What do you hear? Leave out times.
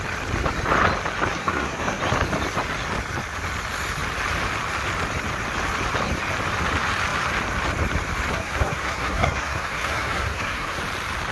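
Steady wind buffeting the microphone over water rushing along the hull of a sailboat under way.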